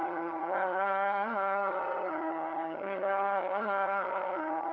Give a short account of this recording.
Almahadeer city, Al Dur, Bahreïn, Mosquée - Appel à la prière de 18h34